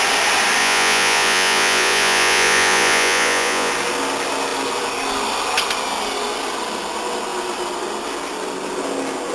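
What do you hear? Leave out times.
Turret lathe running loudly and steadily, driven by a Brook 2 hp single-phase electric motor, its spindle and gearbox turning. It is a bit noisy, but there are no clunks or grinds from bad gears.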